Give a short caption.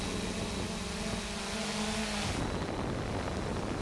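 Multirotor drone's motors and propellers heard through its onboard camera: a loud, steady rush of prop wash and wind on the microphone.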